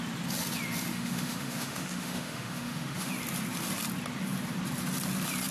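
Dry fallen leaves crackling and rustling with irregular small crackles as something moves through the leaf litter, over a steady low hum. Three short, faint, falling chirps come about half a second in, midway and near the end.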